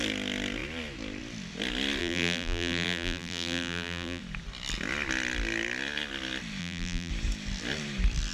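2018 Suzuki RM-Z250's four-stroke single-cylinder engine revving up and falling back again and again as the throttle is worked, with wind rushing over the microphone. A loud thud comes near the end.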